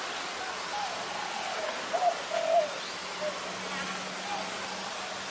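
Steady high-pitched insect drone that does not change, with a few faint short calls underneath.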